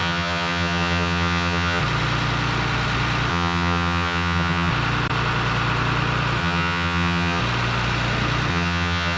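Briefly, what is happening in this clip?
Truck-mounted crane's engine running steadily at idle, driving the crane while it holds a lifted car body.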